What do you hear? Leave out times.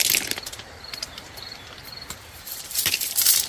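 Rounded river stones clacking and pebbles crunching as they are handled on a stony beach.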